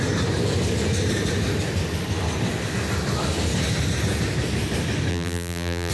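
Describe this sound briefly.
Freight cars of a CSX mixed freight train rolling past close by at a steady speed, steel wheels clattering over the rail joints in a continuous clickety-clack.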